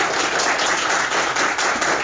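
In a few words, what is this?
applause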